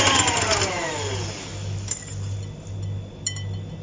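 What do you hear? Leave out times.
Electric hand mixer whirring as its beaters whip egg whites to a stiff meringue in a glass bowl.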